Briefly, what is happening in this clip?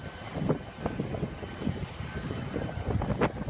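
Distant jet airliner engines rumbling across the airfield, with uneven buffeting crackle on the microphone.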